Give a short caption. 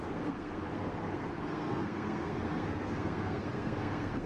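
A loud, steady mechanical drone with low humming tones throughout.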